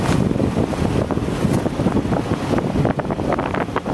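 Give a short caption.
Vehicle driving along an unpaved dirt and gravel road: a rough, continuous rumble with wind buffeting the microphone and frequent small knocks.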